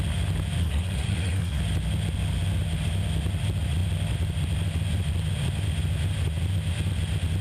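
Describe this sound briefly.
Tunnel-hull race boat's engine running hard at steady speed, heard close up from on deck: a loud, unbroken low drone that holds level throughout.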